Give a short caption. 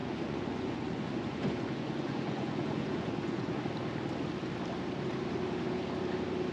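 Steady rush of river water with wind on the microphone, over a constant low hum.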